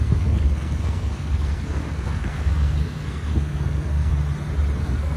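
Small motorboat under way: its engine gives a steady low drone, under a continuous rushing hiss of water and wind.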